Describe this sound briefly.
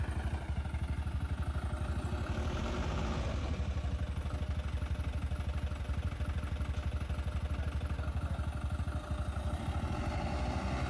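Motorcycle engine running on a dirt road, with a heavy low rumble.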